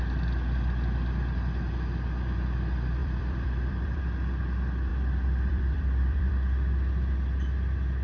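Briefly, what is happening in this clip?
Diesel locomotives of the Alishan Forest Railway running with a steady low engine drone.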